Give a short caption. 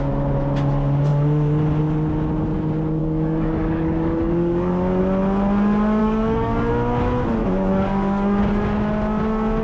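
Honda K24 2.4-litre inline-four in an EK Civic at speed on track.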